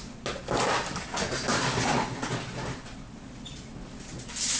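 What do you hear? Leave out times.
Cardboard hobby box of Upper Deck SP Authentic hockey cards being torn open, its foil packs rustling and crinkling as they are handled.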